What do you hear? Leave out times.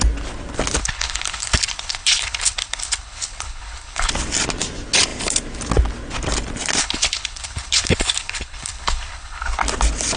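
Trading-card packs being torn open by hand: quiet, irregular ripping and crinkling of the wrappers, with cards being handled.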